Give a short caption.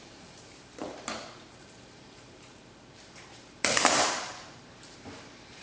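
Gloved hands handling a raw whole chicken on a plastic sheet while trussing it with twine: plastic crinkling and rustling in a few short bursts.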